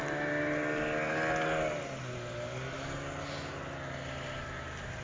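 A motorboat engine running out on the river, its pitch bending down about two seconds in and then carrying on lower and a little quieter.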